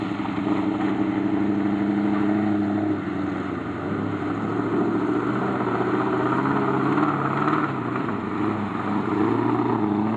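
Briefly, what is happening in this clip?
A 1973 Ford F100's 390 FE V8 revving hard.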